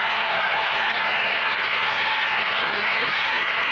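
Studio audience laughter running into steady applause, a dense even wash of noise.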